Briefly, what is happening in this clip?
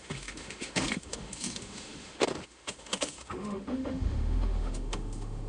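Car keys jangling with sharp clicks.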